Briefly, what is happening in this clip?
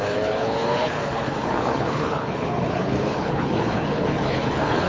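Honda NSR250R's two-stroke V-twin revved up and down repeatedly through tight turns.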